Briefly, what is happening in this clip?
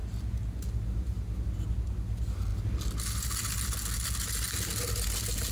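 Sharp clicks and taps of small plastic toys being handled, in a few clusters.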